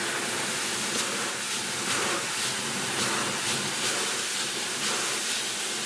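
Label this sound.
balloon burner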